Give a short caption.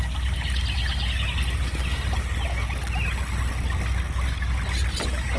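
Water trickling over a steady low rumble.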